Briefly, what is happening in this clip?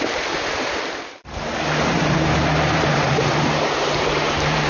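Shallow, rocky stream flowing: a steady rush of water.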